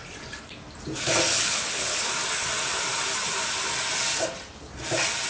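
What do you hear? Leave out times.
Kitchen tap water running into an aluminium cooking pot holding beef, to fill it for boiling.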